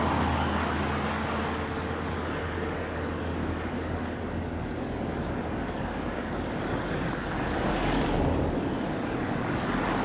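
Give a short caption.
Road traffic noise.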